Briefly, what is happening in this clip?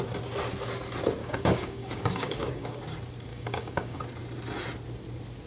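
Action-figure packaging being handled and opened.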